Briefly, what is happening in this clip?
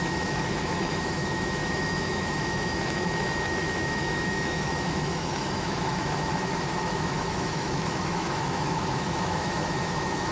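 Helicopter heard from inside its cabin: a steady drone of turbine engines and rotor, with a thin, constant high whine above it.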